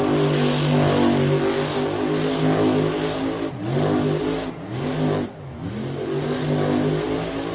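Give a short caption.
Monster truck engine revving hard again and again, its pitch rising and falling with short dips as the truck spins donuts.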